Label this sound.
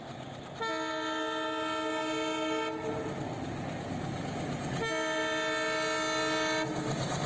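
train horn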